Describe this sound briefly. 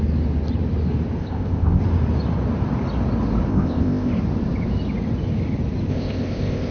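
Steady low rumble of a stationary NJ Transit commuter train idling, with scattered bird chirps.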